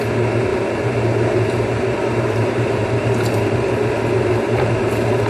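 Steady background hum and hiss, with a low drone and a few faint clicks.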